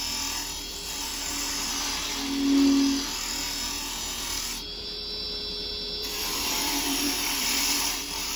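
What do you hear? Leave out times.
A round carbide lathe chisel held flat is roughing a spinning beech blank on a wood lathe: a steady hissing cut as the wood is hogged off, over the lathe's running hum, which swells a few times.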